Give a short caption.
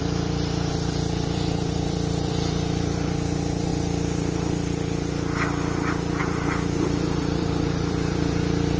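Pressure washer running steadily with a low pump hum, its jet hissing against a plastic truck door panel to strip the loose surface plastic.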